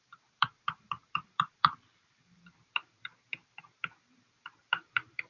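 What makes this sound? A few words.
stylus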